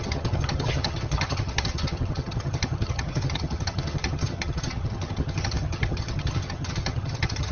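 NuTone Verandah II ceiling fan with a spinner motor, running on high, its blades moving air in a rapid fluttering pulse with light clicking through it.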